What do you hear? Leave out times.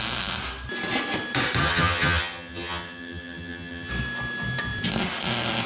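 A MIG welder tack-welding thin steel plates into a box, its arc running in a few short crackling bursts.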